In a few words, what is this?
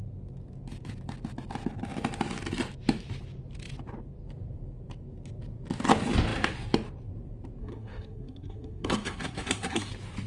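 box cutter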